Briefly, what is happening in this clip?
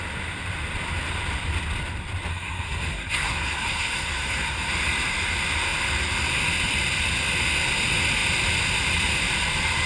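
Steady airflow buffeting the microphone while flying under an open parachute canopy.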